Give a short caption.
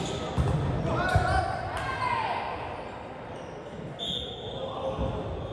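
Volleyball rally in an echoing gym: the ball is struck again and again with sharp smacks as it is served, passed, set and attacked at the net.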